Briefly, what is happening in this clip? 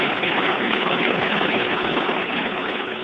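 Steady hiss of an open space-to-ground voice link, with a faint steady hum under it, while the answer from the space station is awaited.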